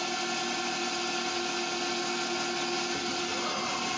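Hercus PC200 small CNC lathe running its spindle at 2400 rpm on a finish turning pass in acetal: a steady machine hum with several held tones.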